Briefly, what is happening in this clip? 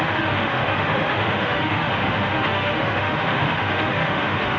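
Diesel engine of a truck-mounted crane running steadily as it powers the crane's hydraulics.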